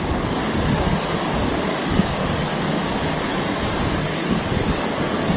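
Steady rushing of a waterfall about five metres high pouring into its plunge pool.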